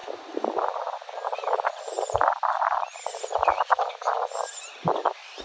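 Wooden cooking stick working a stiff mound of ugali in an aluminium pot, scraping and pressing the dough in uneven runs of short strokes with short gaps between them.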